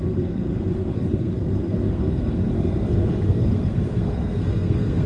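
Boeing 737-800's CFM56-7B turbofan engines running, heard from inside the cabin: a steady rumble with a steady hum over it, growing slightly louder.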